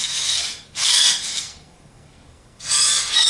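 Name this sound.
screwdriver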